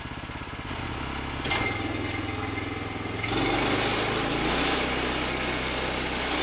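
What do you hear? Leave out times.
Woodland Mills bandsaw mill's gasoline engine idling steadily.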